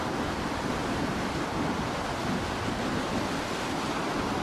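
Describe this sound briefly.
Heavy storm surf breaking and churning, with wind: a loud, steady rush of noise that cuts in suddenly.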